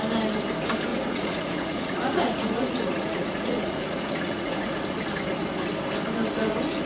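Aquarium water trickling and splashing steadily, with scattered small drips.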